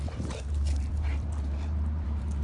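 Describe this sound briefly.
Dogs sniffing and scuffling on gravel as they meet on leashes.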